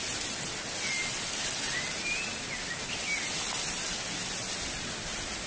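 Tarp fabric rustling as it is unfolded and spread over a hammock, against a steady outdoor hiss. A few short bird chirps come in the middle.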